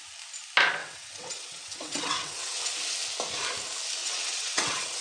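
Mixed vegetables with tomato and green peas being stir-fried in oil in a kadai, a slotted steel spatula scraping and knocking against the pan. One sharp clack comes about a second in, then further scrapes over a sizzle that grows louder from about two seconds in.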